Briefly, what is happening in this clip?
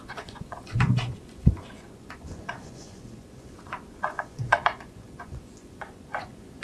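Irregular clicks, taps and rustling from PCIe power cables and their plastic connectors being handled and fitted to graphics cards, with a few sharper knocks.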